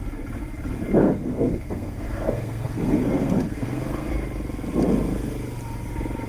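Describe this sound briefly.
ATV engine running as the quad rides along a wet gravel trail, the engine note swelling a few times.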